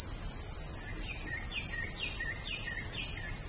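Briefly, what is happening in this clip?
Insect chorus.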